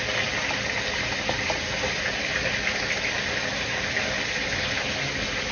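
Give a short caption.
A steady, even hiss with a few faint clicks.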